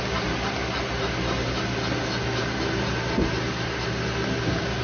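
A steady low mechanical hum, with faint rustling of hands on a towel and one short knock about three and a half seconds in.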